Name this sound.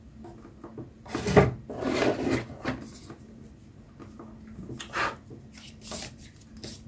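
cockatiel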